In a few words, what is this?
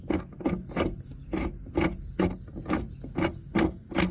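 ratchet wrench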